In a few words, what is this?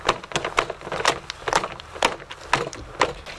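dough kneading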